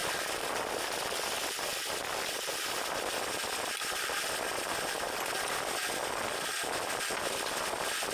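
Eating at a table by hand: small wet sounds of fingers working rice and chicken on china plates over a steady hiss, with a few sharp clinks of crockery, the loudest right at the start.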